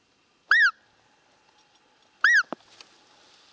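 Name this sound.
deer call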